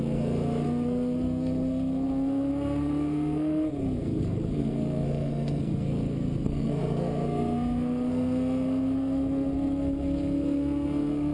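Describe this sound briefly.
Ford XY Falcon GT replica's engine heard from inside the cabin under hard driving on a tarmac rally stage.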